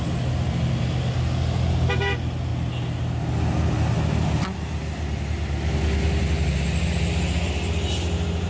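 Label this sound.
traffic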